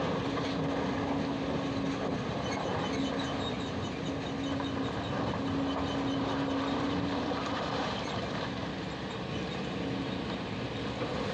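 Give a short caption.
Kobelco 220-class hydraulic excavator running under load as it digs broken rock, a steady engine drone with a pitched hum that comes and goes.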